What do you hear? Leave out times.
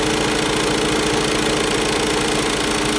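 Bernina 790 sewing machine running steadily at full speed, stitching free-motion quilting; an even, continuous hum without pauses.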